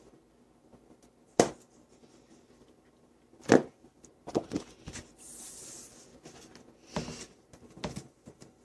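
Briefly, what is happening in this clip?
Hands rubbing and handling a photo print and an acrylic panel on a work table: scattered rubs and rustles.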